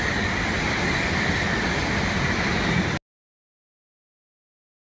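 Shinkansen train of coupled E3- and E2-series sets passing at high speed, a steady loud rush of wheel, rail and air noise. The sound cuts off abruptly about three seconds in.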